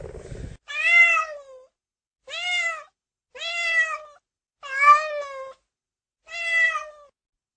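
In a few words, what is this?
cat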